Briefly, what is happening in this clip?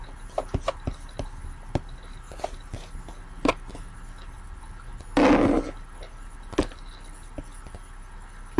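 Computer keyboard typing and mouse clicks: irregular short clicks over a steady low hum.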